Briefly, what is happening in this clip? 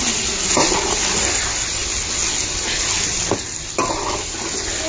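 Fish masala frying in a metal karahi, sizzling steadily as a steel ladle stirs it, with a few sharp clicks of the ladle striking the pan.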